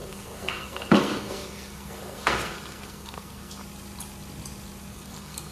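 Two sharp knocks on a wooden work board, a second and a half apart, the first the louder, as the rubber hand roller and print are handled. After them come faint light crackles as a paper print is peeled back off a soft clay slab.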